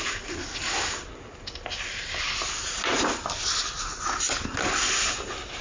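Paper pages of a thin paperback book being turned and pressed flat by hand: a few short rustles and flicks of paper, the loudest about two and a half and four and a half seconds in.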